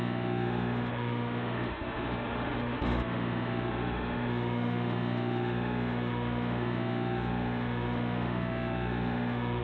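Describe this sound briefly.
Steady electrical buzz with many fixed overtones in the audio of an analog FPV video recording. It keeps the same pitch whether the quad's motors are stopped or spinning, so it is interference in the recording and not the motors.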